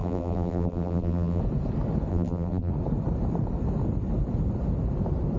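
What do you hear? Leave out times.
Steady rush of wind and road rumble from a vehicle driving along a gravel road, heard through a camera microphone mounted on the outside of the vehicle, with wind buffeting the microphone.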